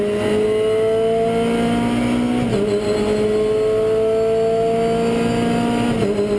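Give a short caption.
Renault Clio Cup race car's four-cylinder engine heard from inside the cockpit, pulling hard and climbing in pitch through several upshifts.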